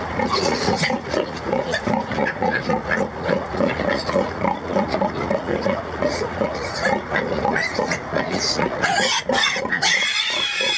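A bunch of Berkshire–Hampshire–Red Wattle cross piglets grunting rapidly as they scramble around the pen. About nine seconds in, one piglet squeals loudly and shrilly as it is grabbed by the leg.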